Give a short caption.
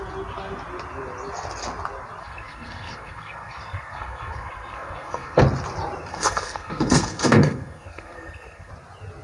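A 2011 Toyota Corolla's car door shutting with a sudden thump.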